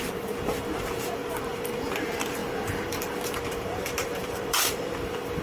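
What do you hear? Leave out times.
Hands working a cable connector inside an opened LED TV: light plastic rattles and clicks.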